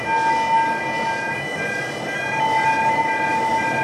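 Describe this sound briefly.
Narrow-gauge steam locomotive hauling a train slowly round a tight curve.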